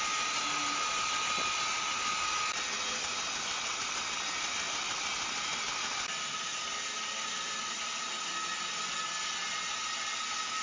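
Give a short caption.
Large horizontal band sawmill running through a big block of timber: a steady, dense hiss with a thin whine.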